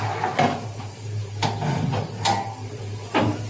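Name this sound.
oven door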